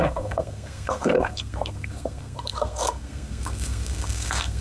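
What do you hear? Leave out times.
Close-miked mouth sounds of eating soft cream-and-sponge mango cake: soft chewing.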